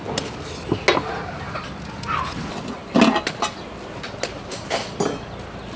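Small kitchen knife cutting a green chili and then leafy vegetable stems, giving scattered short clicks and snaps. There is a louder, fuller short sound about three seconds in.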